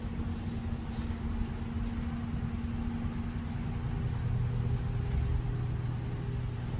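Bus engine and road noise heard from inside the cabin: a steady low drone, with a deeper hum that grows stronger about halfway through.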